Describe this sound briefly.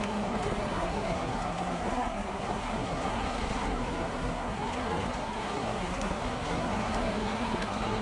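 Car engine and road noise heard from inside the cabin on a wet road.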